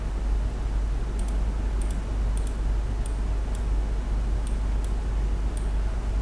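Computer mouse clicking: a series of sharp, irregularly spaced clicks starting about one and a half seconds in, over a steady low hum.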